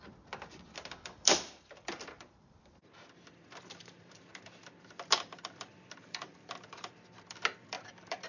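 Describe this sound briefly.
Irregular clicking and knocking of the plastic lower grille trim and its retaining clips being worked loose by hand.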